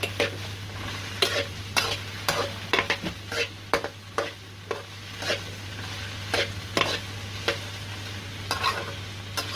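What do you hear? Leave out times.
Chopped okra going into hot oil in a kadai.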